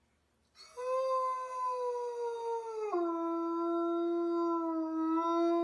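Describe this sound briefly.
A dog howling.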